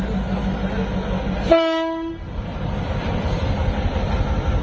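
Diesel locomotive of a passenger train running with a steady low rumble, cut by a single short blast of its horn, the loudest sound, nearly two seconds in.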